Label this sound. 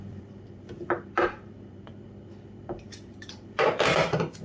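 power drill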